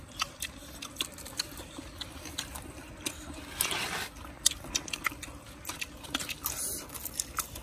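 Close-up chewing of crisp fried spiders: faint, irregular crunches and mouth clicks.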